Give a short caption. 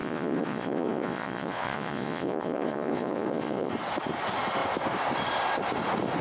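Electric ducted fans of a radio-controlled A-10 model jet in flight: a steady rushing hiss with a thin high whine.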